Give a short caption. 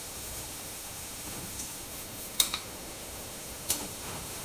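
A steel slotted spoon clicking against the frying pan as fried jalebis are lifted out of the oil: a few short sharp clicks.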